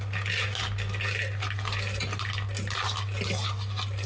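Fresh field beans spooned from a plastic bowl into an aluminium pressure cooker: the spoon scrapes the bowl and the beans land on the pot in irregular clicks and clatters, with one sharp clink near the end. A steady low hum sits underneath.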